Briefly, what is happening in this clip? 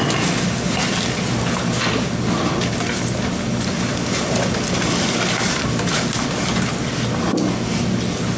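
Hushed room tone.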